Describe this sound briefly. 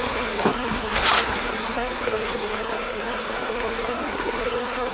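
Honey bee colony in an observation hive buzzing in a steady hum.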